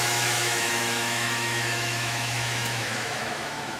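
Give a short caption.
Fadal VMC 4020A CNC machining center's spindle running with a steady whine at 10,000 RPM.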